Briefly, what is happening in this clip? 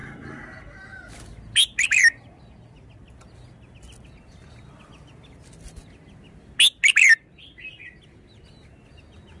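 Red-whiskered bulbul singing.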